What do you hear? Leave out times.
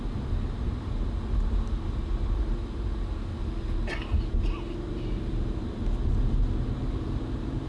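The 2016 Lamborghini Huracán Spyder's 5.2-litre V10 is running at a steady cruise, heard from the open cockpit.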